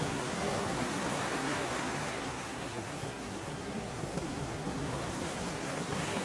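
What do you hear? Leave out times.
Ocean surf at high tide washing in over a rocky, sandy beach.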